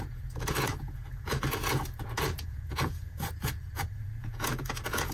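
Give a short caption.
Carving knife cutting into cottonwood bark in short, irregular clicks and scrapes.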